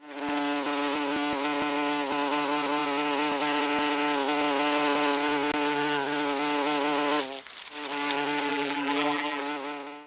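Wasp buzzing: a steady, pitched hum of beating wings that dips briefly about seven and a half seconds in, then resumes and cuts off abruptly near the end.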